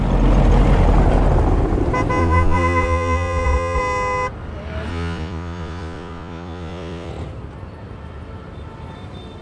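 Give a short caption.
Road traffic rumbling.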